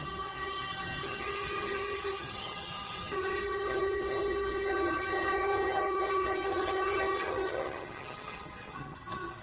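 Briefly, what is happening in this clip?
Truck air horns blaring in long held blasts, more than one horn overlapping.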